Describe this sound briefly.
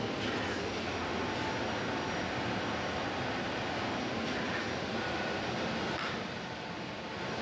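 MultiCUT flatbed CNC cutting table running: a steady, loud machine hiss and hum.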